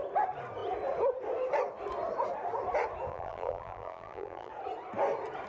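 A pack of dogs whining and yipping over one another, with occasional barks: many short, overlapping calls from dogs waiting to be fed.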